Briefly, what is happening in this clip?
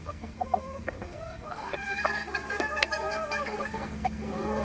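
Backyard chickens clucking and calling, with a few longer calls among the short clucks, over sharp taps of beaks pecking feed from a plastic tray.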